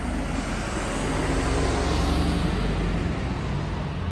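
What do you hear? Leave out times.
A road vehicle passing on the street.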